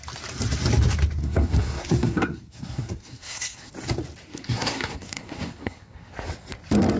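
Irregular knocking, rustling and heavy microphone handling noise as goats rummage in a metal wheelbarrow of split firewood and the camera is swung about, with a louder burst near the end.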